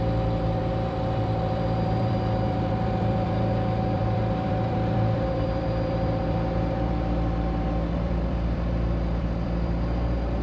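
Diesel engine of heavy earthmoving equipment, most likely the tile-plow bulldozer, running steadily. A whine over the engine stops about eight seconds in.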